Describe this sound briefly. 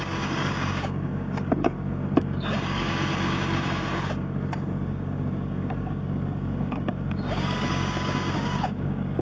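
Cordless drill-driver run in four short bursts, each spinning up to a steady whine and winding down, working the screws of a Losi 5ive T's aluminium chassis plate. A steady low hum runs underneath.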